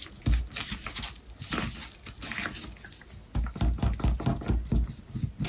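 Wooden stirring stick scraping and stirring thick acrylic paint and pouring medium in a plastic cup: faint, irregular wet scrapes and clicks with soft bumps, getting busier in the second half.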